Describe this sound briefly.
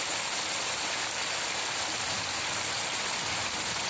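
Heavy rain falling steadily on bare earth: a dense, even sound of drops that holds unchanged throughout.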